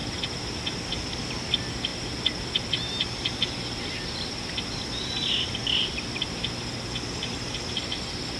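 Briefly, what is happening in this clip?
Steady high-pitched drone of an insect chorus in African bush.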